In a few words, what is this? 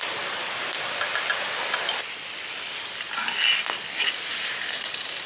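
pouring liquid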